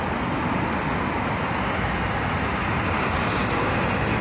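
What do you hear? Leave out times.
Steady rumble of road traffic from a nearby street.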